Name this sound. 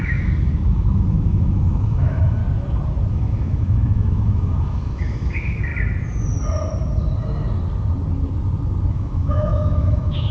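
bird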